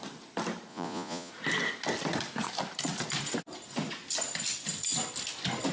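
Dog boots clomping on a hardwood floor as a golden retriever walks in them, a run of uneven, irregular footfalls.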